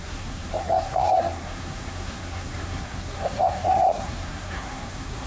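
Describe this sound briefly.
Spotted dove cooing.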